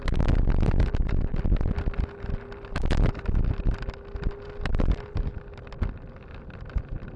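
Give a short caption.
Wind buffeting the microphone of a camera moving along a paved path, in repeated loud gusts. Under them runs a steady rumble with a faint steady hum.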